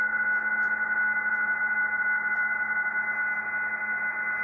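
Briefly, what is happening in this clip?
Several PSK31 digital-mode signals received on 14070 kHz upper sideband by a Tecsun PL-990x shortwave radio, heard as steady tones over band hiss.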